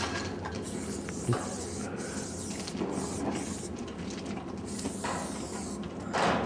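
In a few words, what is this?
spray can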